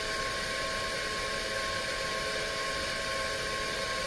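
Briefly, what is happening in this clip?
Steady underwater hiss and hum in an aquarium tank, with several constant humming tones, one of them pulsing, heard through a submerged camera.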